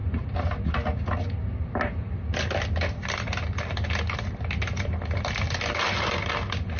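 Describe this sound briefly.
A plastic bag crinkling as it is opened and handled, with small plastic nuts clicking and clattering as they are tipped out and spread across a desk.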